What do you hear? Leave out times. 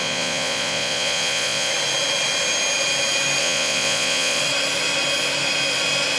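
Electric hand mixer running steadily, its beaters whipping thick cream and sour cream into a thick, creamy mix.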